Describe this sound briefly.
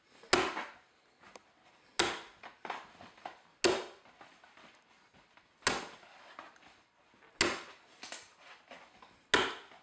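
Raw eggs breaking into a plastic bucket one after another.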